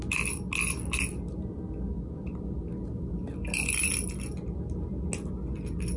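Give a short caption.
Light metallic jingling, short clinks in a few quick clusters, like a small toy rattle or trinket being shaken, over a steady low hum from the running ceiling fan.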